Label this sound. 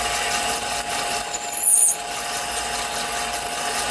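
lathe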